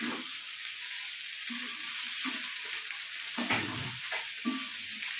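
Onions and onion stalks sizzling in oil in a coated wok, with a steady hiss. A spatula scrapes and stirs them at intervals, with the loudest scrape about two-thirds of the way in.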